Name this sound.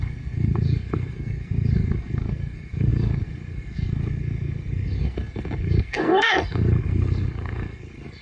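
cat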